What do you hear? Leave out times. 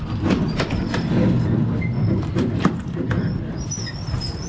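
Steady low rumble of a boat at sea in choppy conditions, with a run of sharp clicks and knocks as a fish is unhooked and a plastic fish ice box lid is handled.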